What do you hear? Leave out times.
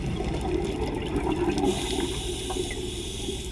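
Scuba diver's regulator breathing underwater: a hiss on each inhalation alternates with a burst of bubbling on each exhalation, about five slow breath cycles.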